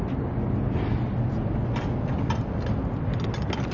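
A truck engine idling steadily with a low hum, with a quick run of metallic clicks and rattles in the last second.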